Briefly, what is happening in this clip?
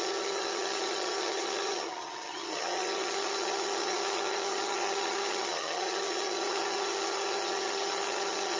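A motor running with a steady hum.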